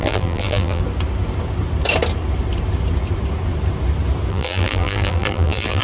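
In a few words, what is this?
metal clinks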